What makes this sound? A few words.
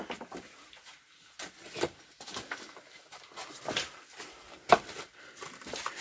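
footsteps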